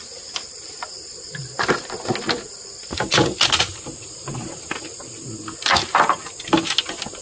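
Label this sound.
knocks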